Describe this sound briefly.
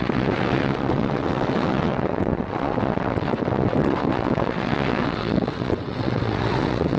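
Motorcycle engine running while riding.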